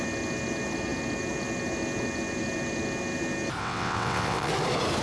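A 415 series electric train standing at the platform gives off a steady electrical hum with several held tones. About three and a half seconds in this cuts off suddenly to louder rushing train noise that builds, with a tone that slowly falls in pitch.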